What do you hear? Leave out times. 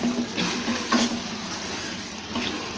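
Wooden spatula stirring soaked lentils through a wet spinach-tomato masala in an aluminium pressure cooker: soft, irregular scrapes against the pot over a low, steady hiss.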